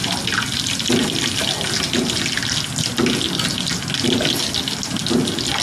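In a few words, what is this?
knife chopping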